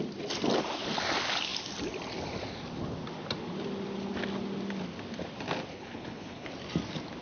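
Water and wind noise around a small boat, with a sharp knock at the start, a second just after, and another near the end.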